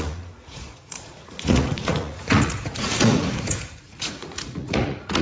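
Soft vinyl roll-up tonneau cover being rolled up and handled on a pickup bed, giving a string of irregular dull thumps and taps; the loudest comes about one and a half seconds in.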